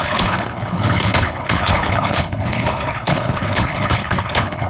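Two Beyblade Burst spinning tops, King Helios and Slash Valkyrie, whirring steadily as they spin in a plastic stadium. They knock together again and again, giving sharp plastic clacks at irregular intervals.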